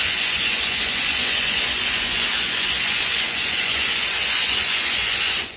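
Aerosol can of Rust-Oleum white appliance epoxy paint spraying onto a refrigerator with a steady hiss that cuts off just before the end.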